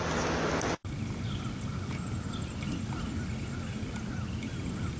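For the first second a steady rustling hiss with one sharp click, cut off abruptly. Then faint bird calls over a low hiss: short chirps every second or so and a quick, high ticking trill.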